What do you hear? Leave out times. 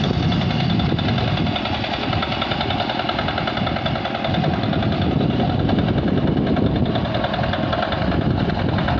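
Two-wheel hand tractor engine running steadily with a fast, even chugging while it ploughs a flooded rice paddy.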